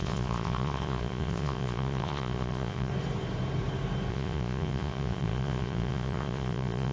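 A thin stream of hot water poured from a gooseneck kettle onto coffee grounds in an AeroPress, a faint trickle. A steady low hum runs underneath and is the loudest part.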